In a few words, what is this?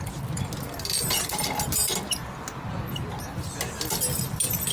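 clinking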